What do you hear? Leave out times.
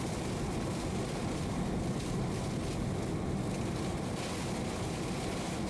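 Roar of strong rear-flank-downdraft wind and driving rain battering a stopped car, heard from inside. Steady.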